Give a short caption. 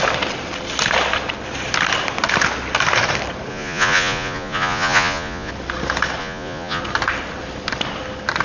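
Slalom skis scraping and chattering on firm snow through quick turns.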